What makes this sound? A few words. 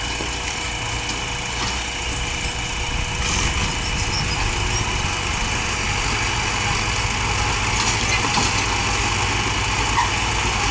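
tractor engine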